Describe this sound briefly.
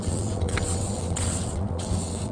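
Aerosol can of Rust-Oleum 2X Ultra Cover spray paint hissing in many short bursts with brief breaks.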